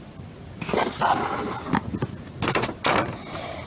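A short breathy laugh, then hands handling a small polymer clay miniature over a table, with a few sharp knocks about three seconds in, the last and loudest of them the loudest sound here.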